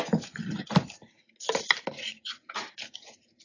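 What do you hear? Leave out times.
Stiff cardboard album boxes and their paper contents being handled: a box lid lifted and set back.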